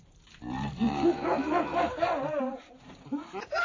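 A man letting out a long, wavering yell as water is poured over his head, over the splash of the water. Choppy laughter breaks out near the end.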